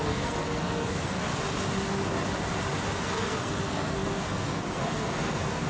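Floodwater gushing out of a dam's outlet and churning into a swollen river: a steady, unbroken rushing of water.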